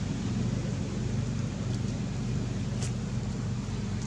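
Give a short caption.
Steady low rumble and hiss of outdoor background noise, unchanging throughout, with a few faint clicks.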